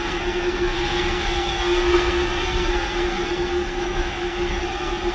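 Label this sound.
wind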